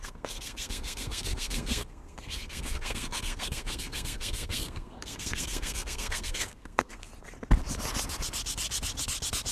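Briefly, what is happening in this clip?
Sandpaper rubbed in quick back-and-forth strokes along the wooden handle of a small forged hatchet, smoothing the bare wood.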